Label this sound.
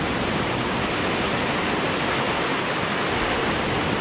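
surf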